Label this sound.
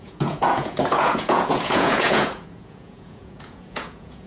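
stacking cups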